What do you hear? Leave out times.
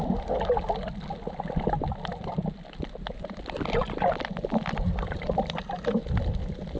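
Muffled, irregular swishing and gurgling of water heard through a camera held underwater, surging in uneven waves as the swimmer moves.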